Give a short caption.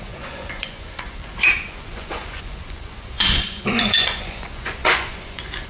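Steel hand tools clinking on the engine's manifold studs and nuts as a stud is tightened with a ratchet wrench.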